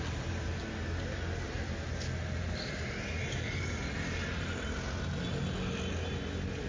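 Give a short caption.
City street traffic: motor vehicles running by with a steady low hum.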